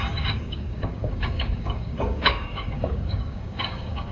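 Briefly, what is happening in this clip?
Light metallic clicks and clinks of a welded steel angle-iron bracket and its mounting hardware being fitted by hand onto a QuickJack lift frame, in irregular runs.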